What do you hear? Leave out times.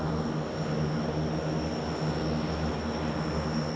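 Antonov An-26's twin turboprop engines running steadily at taxi power: a continuous propeller drone with a thin, steady high turbine whine above it.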